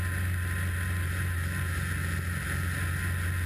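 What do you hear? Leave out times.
Engine of a 2-litre saloon stockcar at racing speed, heard from inside its caged cabin.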